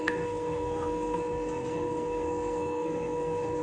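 Steady electrical hum, with a few light clicks in the first second and a half from the batter being stirred by hand in a glass bowl.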